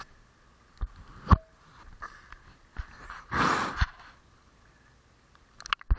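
Pool water splashing and slapping against a GoPro's waterproof case at the surface, heard through the case: a few sharp knocks, and a longer rush of water about three seconds in.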